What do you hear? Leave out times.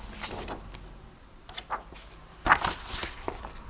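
Paper pages of a picture book rustling and crackling as a page is turned and the book handled.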